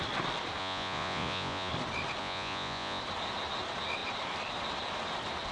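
Rain drumming steadily on a tin roof, a dense continuous patter of drops on the metal sheets.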